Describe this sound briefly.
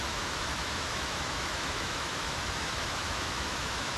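Steady, even rushing noise of water, unchanging throughout.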